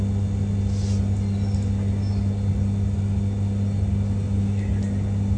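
A steady low hum runs throughout, with faint rustles of a puff-pastry sheet being folded and pressed by hand.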